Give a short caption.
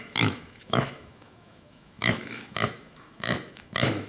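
Piglets grunting: short, sharp grunts at irregular intervals.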